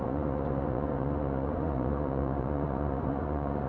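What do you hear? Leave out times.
Car driving at a steady speed, heard from inside the cabin: even engine and tyre-on-road noise with a faint steady hum.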